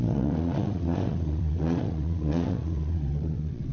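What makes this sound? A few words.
car engine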